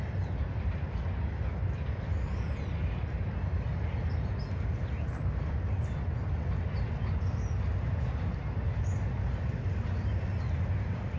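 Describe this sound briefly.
Steady rumble of a double-stack intermodal freight train's cars rolling past at a distance, with bird chirps here and there.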